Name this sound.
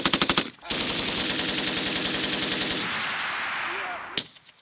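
machine gun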